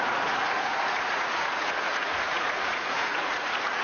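Theatre audience applauding, steady dense clapping.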